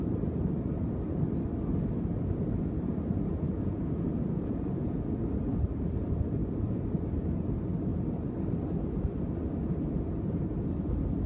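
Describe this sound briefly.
Airbus A320's IAE V2500 turbofan engines spooling up to takeoff thrust, heard from inside the cabin over the wing.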